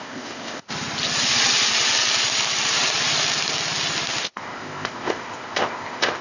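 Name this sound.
cooking and chopping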